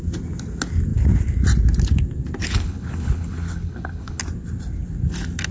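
A plastic-backed side-view mirror glass being handled and fitted into its housing: scattered small clicks and scrapes over a low rumble. The rumble is strongest in the first couple of seconds, and a quick run of clicks comes near the end.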